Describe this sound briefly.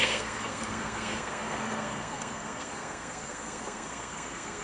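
Chicken legs sizzling on the hot grate of a charcoal-fired Weber kettle grill as they are laid down, a steady hiss.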